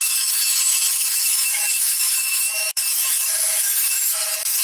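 Table saw running as it rips a long plywood strip for French cleats: a steady high-pitched cutting sound, broken off for an instant about three seconds in.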